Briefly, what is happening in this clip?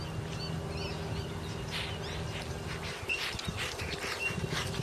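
Hoofbeats of a galloping event horse on grass turf over a steady low hum. A quick run of hoofbeats.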